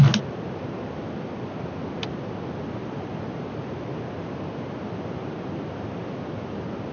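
Computer keyboard keys clacking in a quick run for well under a second, then steady low room hiss with a single faint click.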